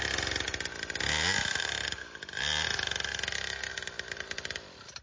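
Small 49cc two-stroke petrol engine of a kids' pocket dirt bike running with a fast, buzzy beat, revved in two short blips, then stopping abruptly near the end.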